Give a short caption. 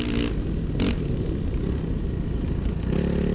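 2005 Suzuki RM-Z 450's single-cylinder four-stroke engine, ridden hard, revving up and dropping back over and over as the throttle is worked, heard from a helmet camera.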